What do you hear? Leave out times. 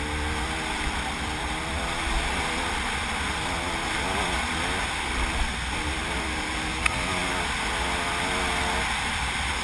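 Enduro dirt bike engine revving up and down as the bike is ridden over rough ground, its pitch rising and falling with the throttle.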